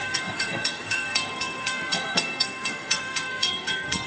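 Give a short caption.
Amtrak train of Amfleet coaches rolling past close by.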